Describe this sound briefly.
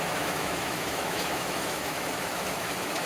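Heavy thunderstorm rain falling steadily on a wooden deck and the surrounding woodland trees, an even hiss with no change in level.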